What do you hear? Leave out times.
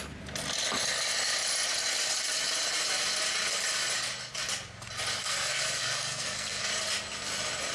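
Ratchet wrench clicking as the 8 mm bolts holding a BMW E46 headlight are turned out.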